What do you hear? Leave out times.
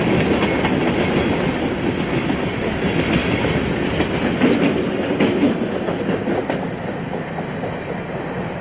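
Railroad cars rolling past close by, their wheels clicking over the rail joints.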